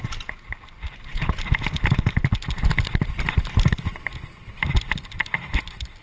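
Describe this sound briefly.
Mountain bike clattering down a bumpy dirt trail: frequent irregular sharp knocks and rattles as it hits bumps, with bursts of low tyre rumble over the ground.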